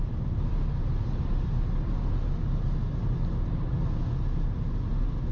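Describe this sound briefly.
Volkswagen Passat B8's 2.0 TDI diesel running while the car drives along, heard as a steady low rumble of engine and road noise with no changes.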